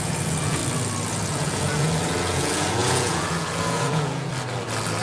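Several demolition derby cars' engines running and revving at once, with crowd chatter mixed in.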